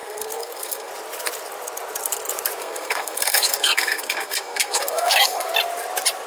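Irregular clicks, taps and short scratchy squeaks of hands working inside a bandsaw's sheet-metal base cabinet, sparse at first and thickening from about halfway through, with one sharp click standing out.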